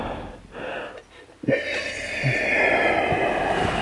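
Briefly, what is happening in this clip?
A soft silicone hippo-shaped balloon being blown up by mouth through its tail: a series of long, noisy blows of air, some with a wavering squeak, broken by short pauses for breath.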